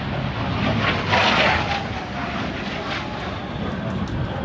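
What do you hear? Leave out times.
Blue Angels F/A-18 Hornet jets making low passes overhead: loud jet engine noise swelling and fading.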